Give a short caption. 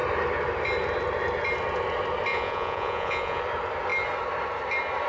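MTH Proto-Sound 3 sound system of an O-gauge Alco RS-11 model diesel locomotive.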